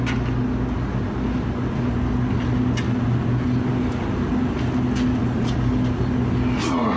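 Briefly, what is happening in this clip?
Steady low hum.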